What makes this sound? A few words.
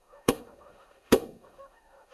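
shotgun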